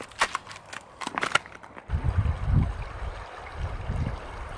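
Footsteps crunching on frozen, ice-crusted river stones, a quick series of steps in the first two seconds. Then a shallow river flows steadily over its stones, with low rumbling gusts of wind on the microphone.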